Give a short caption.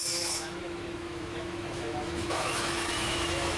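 Hand brush scrubbing over the welded joints of a square-tube steel frame: two long spells of harsh rasping strokes.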